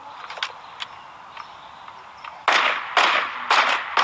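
Rifle shots fired in quick succession, starting about two and a half seconds in: five sharp cracks about half a second apart, each with a short echo. Before them there are only a few faint clicks.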